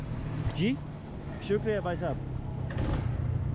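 Small motorcycle engine running with a steady low hum.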